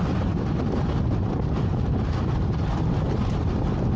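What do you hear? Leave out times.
Steady wind rushing over an action camera's microphone on a moving bicycle, a dense low rumble with no breaks.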